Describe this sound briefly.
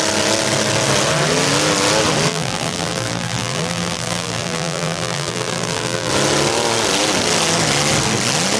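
Demolition derby compact cars' engines revving and running hard, several at once, with pitches rising and falling.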